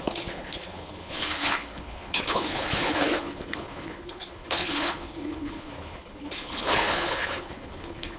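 Steel ladle stirring soaked raw biryani rice into chicken masala in an aluminium pressure cooker: soft scraping of the rice against the pot, with a few sharp clinks where the ladle strikes the pan.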